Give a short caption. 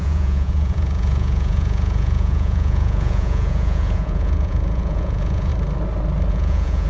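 Scania N94UD double-decker bus's rear-mounted diesel engine running under way, heard from the back seats inside the cabin with a deep steady rumble.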